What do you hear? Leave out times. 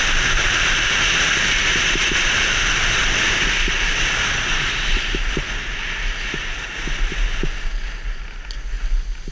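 Skis hissing and scraping over packed snow at speed.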